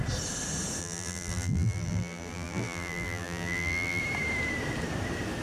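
Stovetop whistling kettle on a gas hob whistling at the boil: one steady high whistle that wavers slightly in pitch, with a thump about one and a half seconds in.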